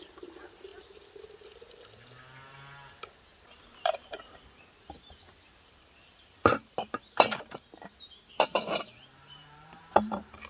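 A cow mooing twice, each a low drawn-out call, the second rising in pitch, with birds chirping. Several loud, sharp knocks come in the second half.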